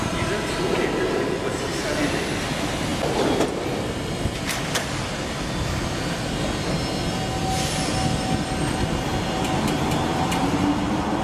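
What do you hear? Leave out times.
RER A MS61 electric train pulling out of an underground station.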